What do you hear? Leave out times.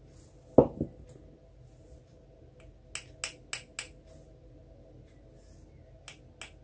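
Small taps and clicks of a dotting tool against a glass and a plastic palette plate.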